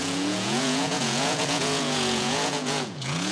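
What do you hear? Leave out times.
Rock bouncer buggy's engine revving hard at near full throttle, its pitch swinging up and down with several brief sharp breaks as the throttle is worked on a steep rock climb.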